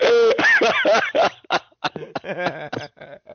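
People laughing hard in a run of short bursts for about three seconds, then trailing off.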